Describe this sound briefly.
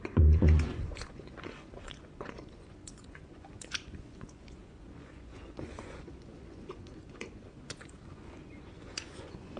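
Close-up mouth sounds of biting into and chewing a crisp shortbread sandwich cookie filled with boiled condensed milk, with many small crunchy clicks.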